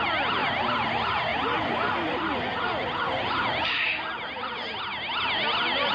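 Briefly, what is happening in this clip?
Several vehicle sirens sounding together, overlapping fast up-and-down yelping sweeps that run on steadily.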